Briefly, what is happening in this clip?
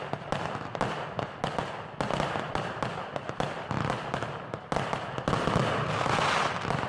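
Consumer fireworks going off in rapid succession: a dense, unbroken run of bangs and pops from aerial shells and fountains.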